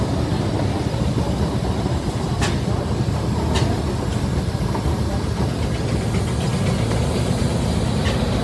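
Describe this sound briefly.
Steam traction engine running with a steady low rumble.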